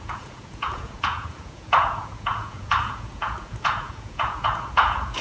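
Chalk writing on a blackboard: a faint, uneven run of short taps and brief scratches, about two a second, as each symbol is struck onto the board.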